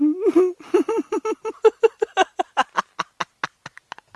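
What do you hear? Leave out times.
A person laughing hard.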